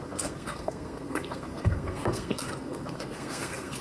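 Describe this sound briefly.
Close-up chewing of a mouthful of fried egg.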